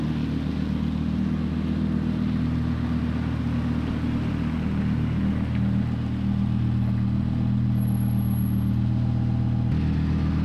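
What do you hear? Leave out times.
Car driving at a steady speed: an even engine drone with road noise.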